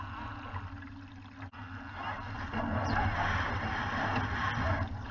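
Water rushing and splashing along the hull of a VX One sailboat under way, over a steady low rumble of wind on the microphone. The rush of water grows louder a little under halfway through.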